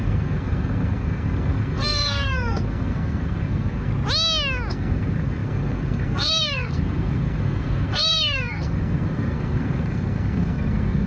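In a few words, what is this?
kitten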